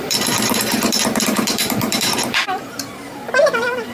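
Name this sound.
kitchen knife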